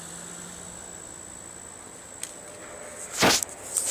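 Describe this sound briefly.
Steady low mechanical hum with a thin high steady tone.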